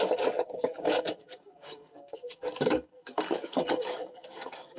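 Paper and packaging being handled: irregular rustling and light knocks, with one louder knock about three seconds in. A bird gives two short rising chirps in the background.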